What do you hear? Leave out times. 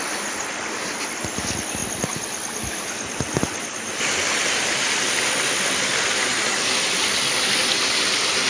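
Shallow stream running over stones, a steady rushing and gurgling of water.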